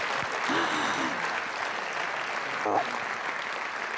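Audience applauding steadily, easing off slightly toward the end.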